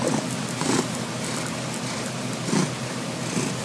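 A cat purring very faintly, close to silence, with a few soft swells in the purr.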